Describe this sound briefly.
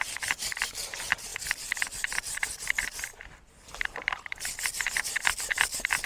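Wire brush scrubbing the finned cylinders and crankcase of a Kawasaki Zephyr 550 engine to degrease it, in fast back-and-forth strokes.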